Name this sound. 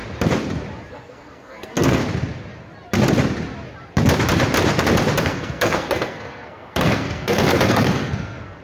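firecrackers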